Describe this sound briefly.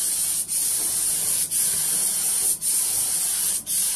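Compressed-air spray gun spraying gel coat.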